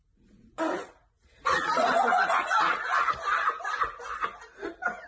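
A man laughing hard: after two brief faint sounds, loud laughter breaks out about a second in and keeps going in quick repeated bursts.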